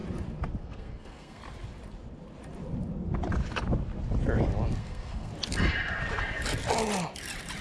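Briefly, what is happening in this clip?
Wind buffeting the microphone, a steady low rumble, with scattered clicks and knocks from fishing tackle being handled.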